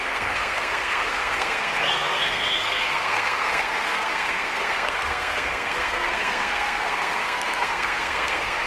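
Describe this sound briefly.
Sustained applause from a large theatre audience at a curtain call, steady throughout, with a few voices calling out over it.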